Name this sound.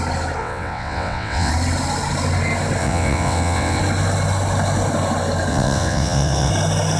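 bulldozer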